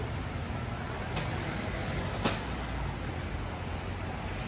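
Steady rumble of city road traffic, with a brief sharp tick about two and a half seconds in.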